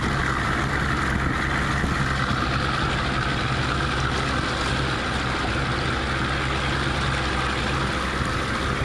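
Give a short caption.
Motorboat engine running steadily under way: a steady low hum with a hiss over it.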